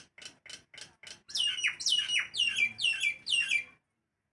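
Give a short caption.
Nias hill myna calling loudly.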